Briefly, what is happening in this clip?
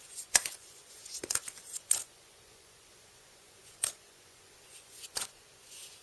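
Small stiff game cards being thumbed through in the hand, each card flicking off the next with a short sharp snap.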